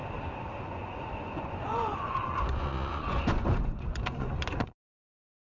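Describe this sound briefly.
Car at highway speed heard from inside: steady road and engine noise.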